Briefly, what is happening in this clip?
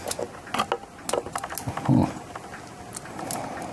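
Scattered light metallic clicks and taps, several close together at times, from the brass plates and wheel arbors of a clock movement being squeezed and wiggled between the fingers. The plates are being worked to close over the wheel pivots, which will not yet seat, likely because a part is out of place.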